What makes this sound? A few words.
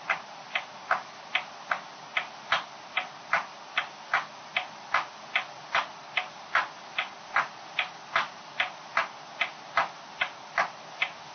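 clock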